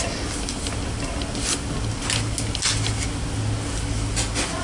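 Scissors picked up and handled against a paper specimen envelope: scattered faint clicks and paper rustles, with the sharpest click a little under three seconds in.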